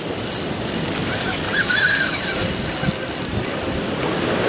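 Surf washing against jetty rocks with wind, a steady rushing noise, and faint bird calls about two seconds in and again near the end.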